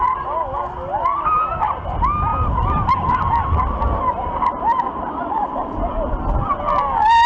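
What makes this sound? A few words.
screaming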